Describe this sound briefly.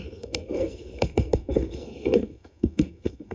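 Ratchet on the crank snout turning a Ford 427 SOHC short block's crankshaft and rods over by hand.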